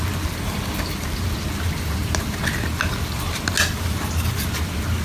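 A few short sharp clicks and taps of hands handling the wet plastic body of a drone, the loudest a little under four seconds in, over faint steady rain.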